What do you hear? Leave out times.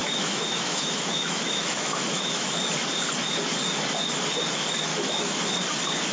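Steady rainfall hiss with a few sharp drip taps.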